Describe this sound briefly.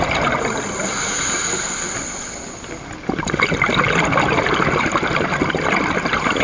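Scuba regulator breathing underwater: a short hiss on each inhale.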